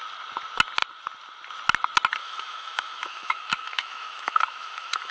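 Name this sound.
rain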